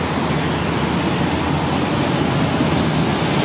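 Diesel railcar approaching slowly, its engine running with a steady low rumble that grows slightly louder.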